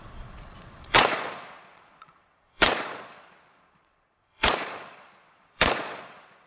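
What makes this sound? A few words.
pistol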